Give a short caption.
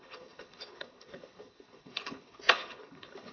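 Small plastic clicks and knocks of a carburetor being handled and pushed onto an engine's intake tube.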